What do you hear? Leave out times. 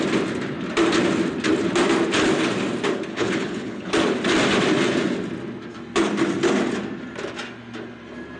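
Front-loader garbage truck dumping a container raised over its cab.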